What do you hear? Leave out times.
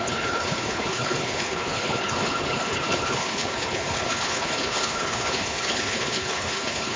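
Vacuum cleaner running with a steady high motor whine as it sucks up paper confetti.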